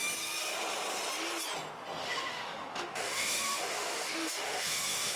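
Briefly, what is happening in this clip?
DeWalt chop saw cutting through steel stock: a harsh, steady grinding screech of the spinning wheel in metal.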